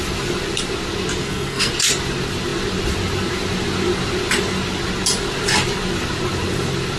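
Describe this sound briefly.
Scattered clicks and knocks of plastic plugs being pushed into a wall-mounted power strip and cords being handled, over a steady low hum.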